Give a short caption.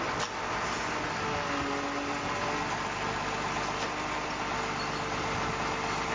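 A motor running steadily.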